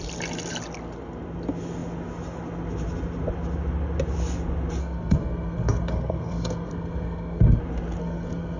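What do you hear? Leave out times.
Kitchen handling sounds: liquid dripping and sloshing over a steady low hum.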